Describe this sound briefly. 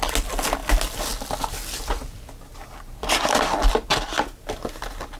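Foil trading-card pack wrappers being torn open and crinkled by hand, in irregular bursts with short pauses between packs.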